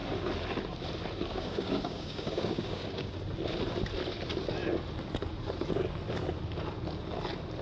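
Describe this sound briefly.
Four-wheel-drive vehicle crawling down a steep, rocky trail: the engine running low under the tyres grinding over loose rock and leaves, with scattered knocks and bangs from the body and suspension.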